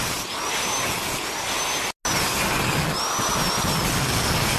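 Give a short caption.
Electric angle grinder with a cutting disc slicing into the metal fins of a scrap radiator, running steadily with a harsh grinding hiss. Its high whine rises and falls again and again as the disc bites into the metal and is eased off.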